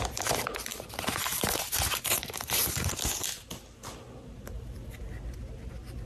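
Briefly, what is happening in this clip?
Foil trading-card pack wrapper being torn open and crinkled.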